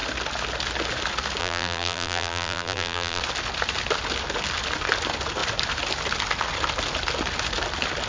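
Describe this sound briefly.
Garden pond fountain splashing steadily onto the water, a dense even patter of falling drops.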